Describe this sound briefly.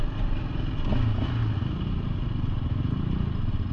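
A Yamaha sport quad's engine running as it is ridden up a rocky dirt trail, its revs rising and falling continuously.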